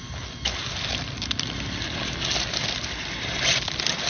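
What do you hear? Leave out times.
Radio-controlled rock crawler on an Axial SCX10 chassis, its electric motor and gears whining while the tyres scrabble over loose crushed stone and rocks clatter. The sound breaks off and changes abruptly several times.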